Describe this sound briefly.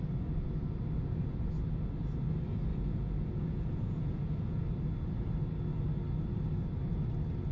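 Steady low rumble heard inside the cabin of an Airbus A320 taxiing, from its jet engines and airframe, with a few faint steady hums over it.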